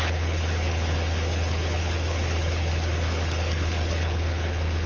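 Light aircraft's piston engine running steadily in flight, heard inside the cabin as an even low hum with noise above it.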